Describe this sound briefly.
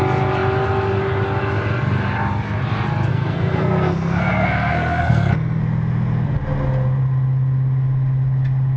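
A V8-engined BMW E46 M3 drift car revving hard through a drift, its engine pitch sweeping up and down again and again over the hiss of spinning, skidding tyres.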